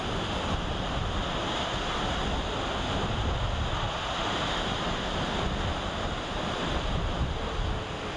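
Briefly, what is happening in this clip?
Gitgit waterfall's very strong flow crashing down: a loud, steady roar of falling water, with wind rumbling on the microphone.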